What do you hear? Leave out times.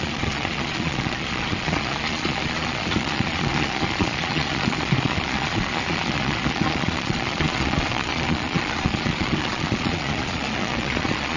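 Heavy monsoon rain falling steadily on floodwater, a dense patter of drops over the rush of flowing floodwater.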